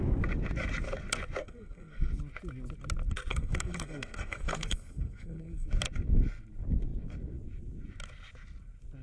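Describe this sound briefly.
Wind rumbling and buffeting on a handheld action camera's microphone. Scattered sharp clicks and rustling come from handling of the camera and the paragliding harness buckles, with a few faint voices.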